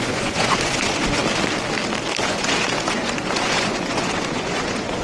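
Rain falling with a steady hiss, with a few sharp ticks of drops striking close by.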